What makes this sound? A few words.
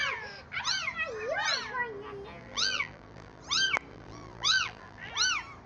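kitten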